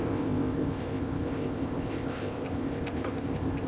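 Steady low background hum, with faint soft rustles of hands pressing and kneading a crumbly cornstarch dough on a stone countertop, a couple of them about two and three seconds in.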